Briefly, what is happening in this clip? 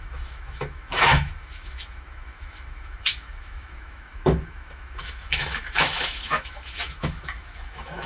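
A cardboard trading card box handled and unwrapped by gloved hands.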